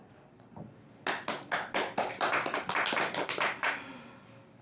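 A short round of hand clapping from a small group, starting about a second in and stopping about a second before the end.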